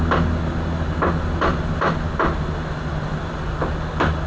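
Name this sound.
electric motor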